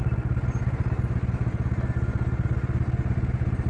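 Bajaj Dominar 400's single-cylinder engine idling at a standstill, a steady, rapid low pulsing.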